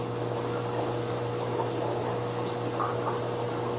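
Steady mechanical hum of aquarium pumps with water bubbling and trickling from the tanks' circulation and aeration.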